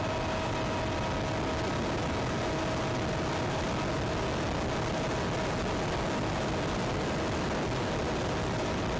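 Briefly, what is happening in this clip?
Multiplex EasyStar model plane's electric pusher motor and propeller running at a steady pitch, heard from a camera on board the plane in flight, under heavy wind rush on the microphone.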